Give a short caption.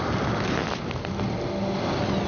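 Bajaj Pulsar 220F's single-cylinder engine running steadily while riding, mixed with wind and road noise.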